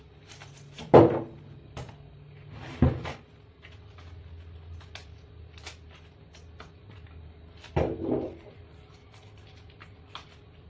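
A kitchen knife cutting romaine lettuce, with the leaves handled over a plastic bowl of water at a stainless-steel sink. There are many light clicks and a few loud knocks: about a second in, about three seconds in, and a double knock at around eight seconds. A low steady hum runs underneath.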